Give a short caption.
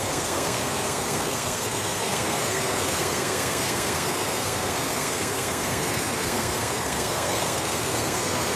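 Heavy rain falling in a downpour: a loud, steady hiss of rain on the ground and wet road.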